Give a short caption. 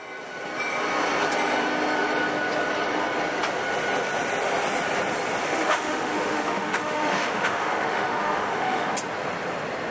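A CSX freight locomotive sounds its multi-chime air horn in four long blasts.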